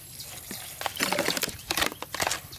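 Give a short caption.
Metal spoon stirring a wet chopped chili mixture in a plastic bowl: scattered clicks and scrapes as it knocks against the bowl.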